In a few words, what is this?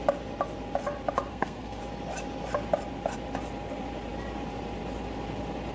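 kitchen utensils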